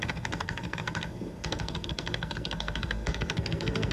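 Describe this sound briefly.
Typing on a stock Royal Kludge RK100 mechanical keyboard with RK Red linear switches and XDA-profile keycaps.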